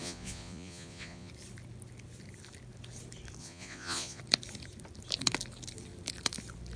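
Maltese dog chewing a small hard morsel, which looks like a treat, with quiet, irregular crisp crunching bites starting about halfway through.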